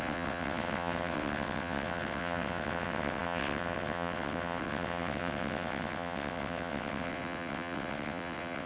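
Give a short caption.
Diesel engine of a DB class 346 (ex-DR V60) shunting locomotive, a V12, running steadily with a low hum and fading slowly as the locomotive draws away.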